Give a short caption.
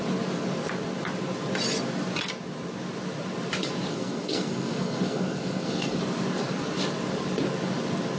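A large kitchen knife chopping celery and carrots on a plastic cutting board.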